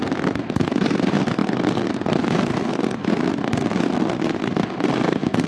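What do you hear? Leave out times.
Senatore Italian daytime fireworks: a dense, continuous barrage of salute bangs and crackling bursts. The reports come so fast that they merge into one unbroken rattle.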